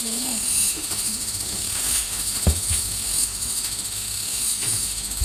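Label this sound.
insects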